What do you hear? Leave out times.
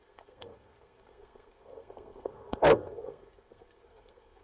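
Underwater sound through a diving camera's housing: irregular soft crackling and pops.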